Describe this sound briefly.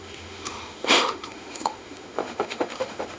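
Gum chewed close to the microphone, with wet smacks and sharp clicks, along with scratching of a fine-toothed comb and fingernails through a mannequin head's hair.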